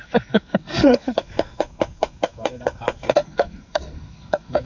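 Broad-bladed knife rapidly chopping raw snakehead fish into a mince on a wooden cutting board, about six quick knocks a second, with a short break about three and a half seconds in before the chopping resumes.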